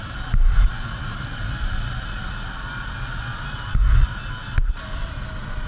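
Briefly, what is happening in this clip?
Steady rushing airflow noise in the cockpit of an ASK 14 motor glider gliding with its engine stopped, with low buffeting rumbles.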